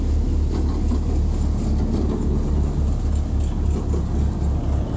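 Malwa multi-crop thresher threshing paddy at full speed, driven from the PTO of a Powertrac Euro 50 tractor whose diesel engine runs under load. A loud, steady mechanical din with a low, even pulsing throughout.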